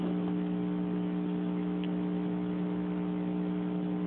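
A steady electrical hum, unchanging, with a couple of faint ticks a few seconds apart.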